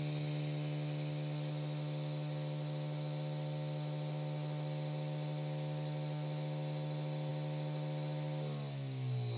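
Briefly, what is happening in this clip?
Bosch dynastarter (starter-generator) of a Deutz T216 small gas turbine running unloaded, freshly fitted with new carbon brushes, armature and ball bearings.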